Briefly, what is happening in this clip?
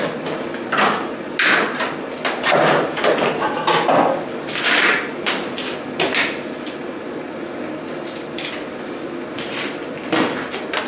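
Hand tools and a strip of copper ground wire being handled: irregular clicks, taps and knocks.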